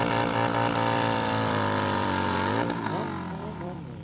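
Motorcycle engine held at high, steady revs during a burnout. Near the end the revs dip and swoop, and the sound fades out.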